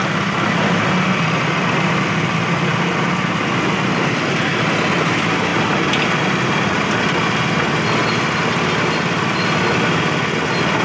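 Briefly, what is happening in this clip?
Sugarcane juicer running steadily, its motor humming as its rollers crush a stalk of sugarcane fed through it.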